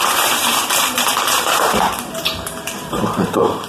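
Clear plastic packaging wrap crinkling and rustling as it is handled on a rubber-covered chainsaw handlebar, with scattered clicks and a sharp knock near the end.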